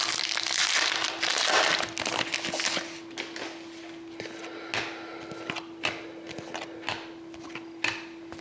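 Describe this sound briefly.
Trading cards being handled and flicked.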